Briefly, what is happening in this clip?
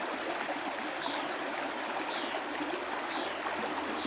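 Shallow mountain stream rushing steadily over rocks.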